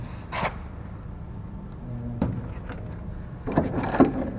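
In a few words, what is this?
hand tools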